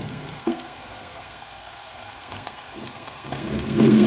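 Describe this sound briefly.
Chopped onions, tomatoes and spice paste frying in oil in a steel pan, a faint steady sizzle.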